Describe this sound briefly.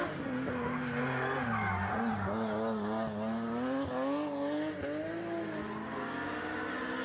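Rally car engine revving hard through a hairpin, its pitch falling and rising repeatedly as the driver brakes, shifts and accelerates.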